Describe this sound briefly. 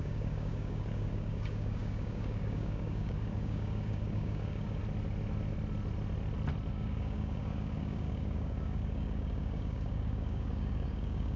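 Small boat's engine running steadily, a constant low drone.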